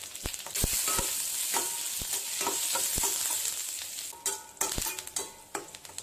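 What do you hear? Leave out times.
Cashews, curry leaves, dried red chilli and peppercorns frying in hot ghee in a stainless steel pan.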